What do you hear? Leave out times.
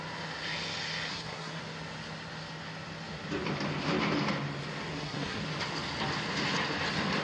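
Hitachi 350 excavator's six-cylinder Isuzu diesel running steadily with a constant low hum as the demolition boom works.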